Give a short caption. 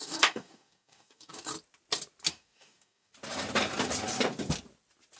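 Clattering and rustling of motor parts and a screwdriver being handled and set down on a workbench, in several irregular bursts.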